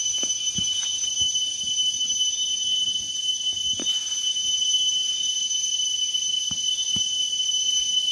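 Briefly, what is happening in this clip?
A steady, high-pitched chorus of insects, probably crickets, drones without a break. Faint clicks and rustles come at scattered moments as the bean vines are handled.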